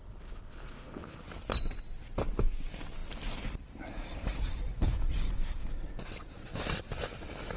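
Clothing and fabric rustling as a person pulls off layers of clothes while kneeling on a blanket-covered tent floor, with two sharp clicks about one and a half and two and a half seconds in.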